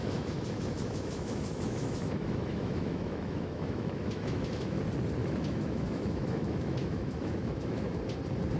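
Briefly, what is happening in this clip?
Steady wind rush and road rumble on a microphone riding a moving motorcycle at highway speed, with the bike's engine beneath.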